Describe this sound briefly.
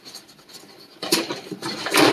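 Rustling and crinkling of a large bulk sack of dried chickpeas as its stitched string closure is pulled open and the sack is handled, with short scattered rustles and clicks.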